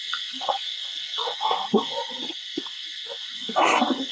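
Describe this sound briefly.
A steady high-pitched drone of insects runs throughout.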